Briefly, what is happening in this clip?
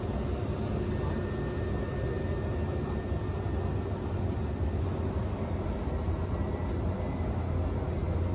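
The Cessna Caravan's single turboprop engine running, heard inside the cabin as a steady low drone.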